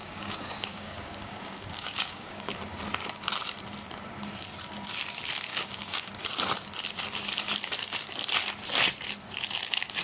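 A plastic courier mailer bag being torn open by hand, with irregular crinkling and short ripping sounds as the plastic is pulled apart.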